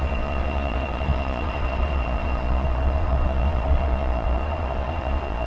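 Vossloh Euro 4000 diesel-electric locomotive's EMD 710 two-stroke diesel engine running as the locomotive creeps slowly along the track: a steady low rumble with a constant high whine over it.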